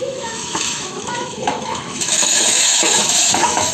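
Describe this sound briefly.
A spoon stirring and scraping food around a cooking pan in uneven bursts.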